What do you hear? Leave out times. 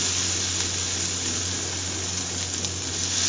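Green chillies frying in oil in a pan, with a soft sizzle and occasional small pops.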